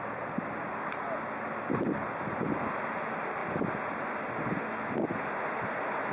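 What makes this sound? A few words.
wind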